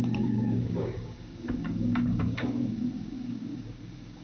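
A few faint, scattered clicks of a computer mouse over a low steady hum.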